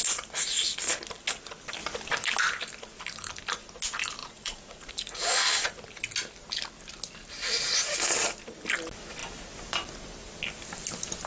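Close-miked eating of boiled snow crab leg meat: wet chewing with small mouth clicks and smacks, and two longer slurps about five and a half and eight seconds in as the meat is drawn from the leg.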